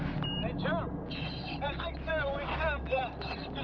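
A diver's voice over an underwater communication radio, garbled and not understandable, in a run of short rising-and-falling syllables over a steady low hum.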